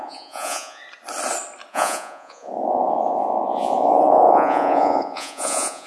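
Sunda leopard cat kitten growling and spitting: long, low growls, one at the start, a longer one in the middle and another near the end, broken by several short, sharp spits. A defensive threat from a wild cat.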